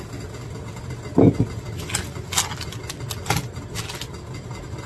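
Small handling sounds on a wooden tabletop as a coffee mug and a foil instant-coffee sachet are moved. A single knock comes about one and a half seconds in, then a few soft crinkles and rustles of the sachet.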